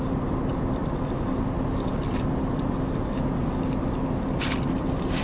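A person chewing a mouthful of fried chicken sandwich with mouth closed, over a steady low hum inside a car. A few short rustles or mouth clicks come about two seconds in and again near the end.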